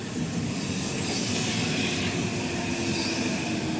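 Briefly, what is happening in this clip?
Meitetsu electric commuter train running in along the platform.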